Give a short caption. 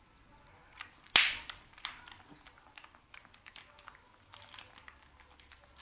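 Scattered light clicks and taps of small plastic car-shaped cases being handled, with a few louder knocks.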